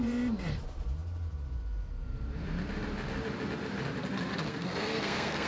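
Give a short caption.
Turbocharged Honda B-series VTEC four-cylinder in a front-wheel-drive Civic drag car.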